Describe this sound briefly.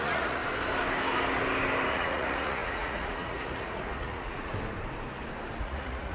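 City street ambience: road traffic going by.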